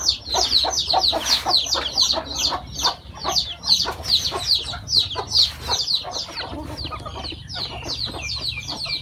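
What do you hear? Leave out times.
Chickens.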